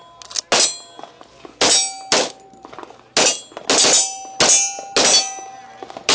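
A Rock Island Armory pistol firing a steady string of about nine shots, roughly one every half second to a second, with the steel silhouette targets ringing after the hits.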